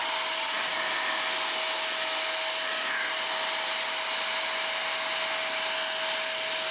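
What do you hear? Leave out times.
Handheld vacuum cleaner with a crevice nozzle running steadily, a high motor whine over a rush of air, as it picks up bits of leaves and flowers from carpet and upholstery.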